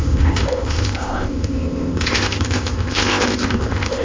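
Clear plastic storage bag crinkling as hands rummage through the fabric yo-yos packed inside it, the crackle thickest in the second half.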